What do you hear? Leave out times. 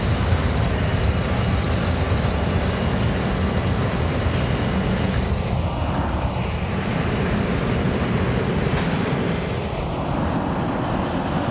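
New York City subway A train pulling into an underground station, its wheels and running gear rumbling steadily on the rails as it approaches the platform.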